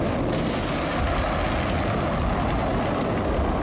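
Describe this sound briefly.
Sea waves breaking, with wind buffeting the microphone.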